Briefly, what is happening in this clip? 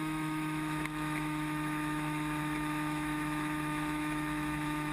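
Multiplex Cularis electric glider's motor and propeller running at steady throttle, heard from a camera on board: a steady whine of several held tones that does not change pitch, over the rush of air past the plane.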